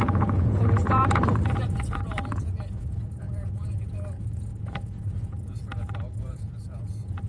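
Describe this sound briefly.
Car cabin noise while driving: a steady low drone from the engine and road.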